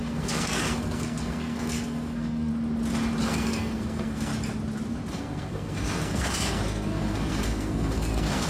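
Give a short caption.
Interior of an Alexander Dennis Enviro200 diesel single-deck bus: the engine runs under a steady note while the body rattles and knocks.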